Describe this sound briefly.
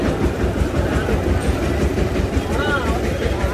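Busy open-air market crowd: many voices talking at once over a steady low rumble.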